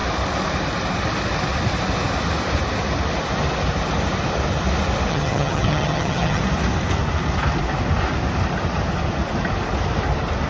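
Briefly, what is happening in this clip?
Claas Lexion 740 combine harvester running as it harvests maize with its corn header, a steady machine noise that grows louder as it draws near.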